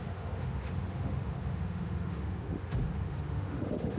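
A car door of a 2016 Nissan Rogue thumps shut once about three seconds in, over a steady low rumble.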